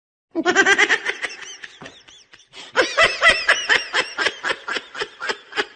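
High-pitched human laughter in quick repeated pulses. One short bout starts about half a second in, and a longer run starts about three seconds in and trails off.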